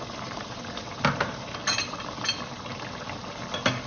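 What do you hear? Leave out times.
Chicken curry sauce simmering in a pot, bubbling steadily, with a few short sharp pops scattered through.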